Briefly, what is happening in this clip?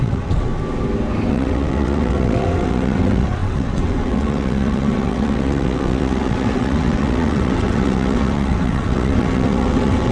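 Suzuki Jimny Sierra being driven: engine and road noise.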